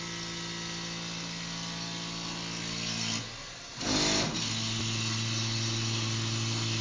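Benchtop milling machine running steadily while its cutter throws chips off the workpiece, a constant motor hum. A little before halfway it briefly drops away, comes back with a short loud rush, then settles into the same steady hum.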